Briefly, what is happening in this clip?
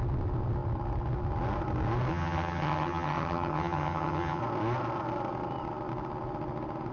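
A motor engine running with a steady low hum.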